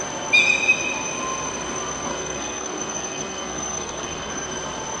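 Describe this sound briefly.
EF81 electric locomotive pulling away over station pointwork.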